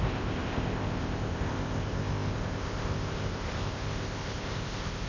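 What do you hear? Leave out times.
Fast-flowing stream rushing and cascading down a stone channel: a loud, steady wash of water noise.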